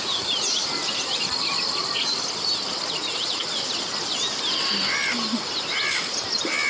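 Outdoor ambience: a steady rushing hiss with many short, high chirps throughout, and a few louder repeated arched calls from about four and a half seconds in.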